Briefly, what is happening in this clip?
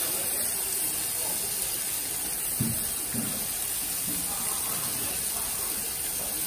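Meat and octopus sizzling on a tabletop grill pan, a steady hiss, with a few clinks of metal tongs and scissors on the pan.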